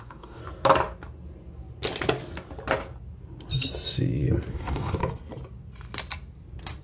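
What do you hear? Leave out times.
Hard clear plastic packaging and plastic trimmer attachments being handled.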